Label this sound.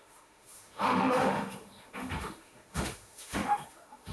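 handling noise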